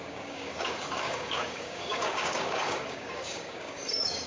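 Excavator demolishing a building: a run of irregular crunching and clattering of breaking masonry and debris, the loudest crash about three seconds in, followed near the end by a brief high metallic squeal.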